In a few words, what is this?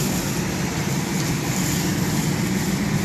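background rumble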